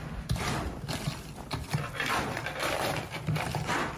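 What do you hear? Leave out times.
Flat shovel scraping and scooping into loose gravel and rubble, with stones crunching and clattering in irregular strokes.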